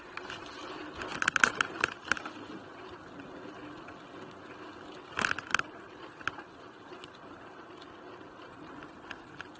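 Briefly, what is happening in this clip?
Mountain bike rolling over a bumpy dirt and gravel trail, its parts rattling and clicking in short bursts as it crosses rough ground, over a steady hiss of tyres on dirt.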